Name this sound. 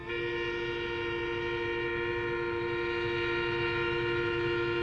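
train horn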